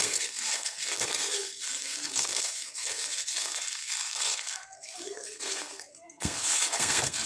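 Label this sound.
plastic bag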